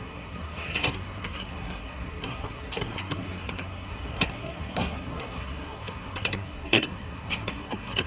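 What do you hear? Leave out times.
Screwdriver bending the metal tabs of a stereo head unit's mounting sleeve: scattered sharp metallic clicks and scrapes, over a low steady hum.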